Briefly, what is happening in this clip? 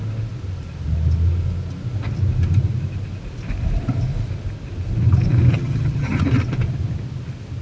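Proton X50 SUV driving through a cone slalom, heard from inside the cabin: a low engine and road drone that swells and eases.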